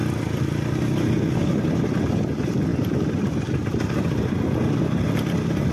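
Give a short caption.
Suzuki Samurai motorcycle's two-stroke single-cylinder engine running under way as the bike is ridden, its note shifting up and down with the throttle.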